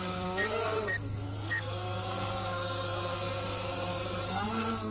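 DJI Phantom quadcopter running close by, its motors giving a steady multi-tone whir whose pitch swells up and falls back about a second in and rises again near the end. A few short high beeps sound in the first two seconds.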